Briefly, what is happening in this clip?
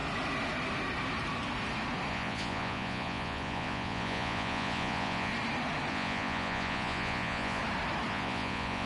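Express passenger train, hauled by a WAP-4 electric locomotive, passing at speed: a loud, steady rush and clatter of wheels and coaches on the track.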